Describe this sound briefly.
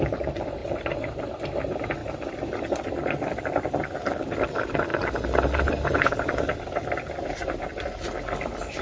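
Pots boiling and simmering on a wood-fired stove: a steady bubbling patter with many scattered sharp crackles.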